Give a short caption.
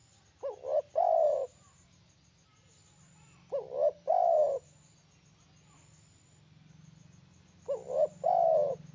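Spotted dove cooing.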